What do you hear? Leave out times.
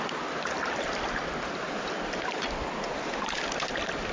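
River water flowing steadily.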